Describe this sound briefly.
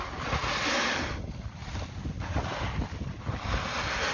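Wind rumbling on a phone microphone during a ride down a snowy slope on a plastic saucer sled.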